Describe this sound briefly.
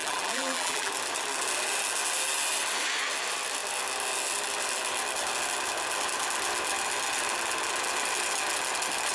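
Two-stroke drag-racing motorcycle engines revving hard at the starting line with a high, buzzing note.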